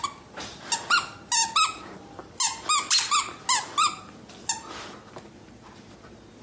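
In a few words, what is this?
squeaky toy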